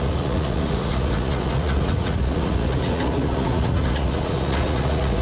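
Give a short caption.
Tower crane running, heard from inside the operator's cab as he works the joystick: a steady mechanical rumble and low hum from the drives, with scattered clicks and a brief falling whine late on.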